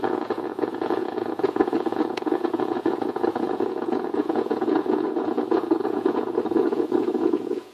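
Drip coffee maker brewing: a steady rumbling gurgle from the heater pushing water up, which stops suddenly near the end, leaving a faint hiss.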